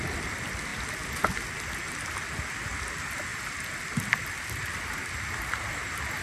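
Steady hiss of rain falling on a river, with a low rumble underneath and a few faint ticks.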